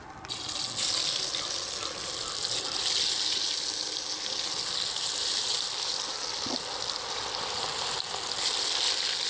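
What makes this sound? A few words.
deep frying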